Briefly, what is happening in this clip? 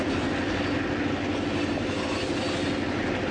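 Freight train cars, boxcars and covered hoppers, rolling past steadily on steel wheels, with a faint high wheel squeal coming and going now and then.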